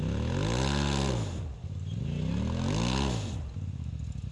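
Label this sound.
buggy engine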